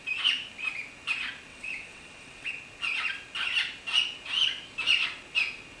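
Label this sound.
cockatiel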